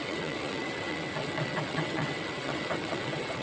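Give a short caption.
Rolled ice cream machine running, its 1 HP R32 refrigeration compressor and condenser fan giving a steady whooshing hum with a thin, high whine over it, as the freezing plate pulls down below −14 degrees.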